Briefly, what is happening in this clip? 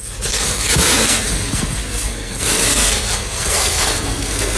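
Plastic packaging wrap being pulled and unwound by hand from newly delivered kitchen units, a continuous rustling and crinkling that swells and dips.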